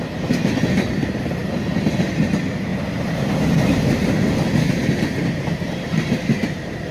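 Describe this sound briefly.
Freight cars of a mixed freight train rolling past at close range: a steady rumble of steel wheels on rail.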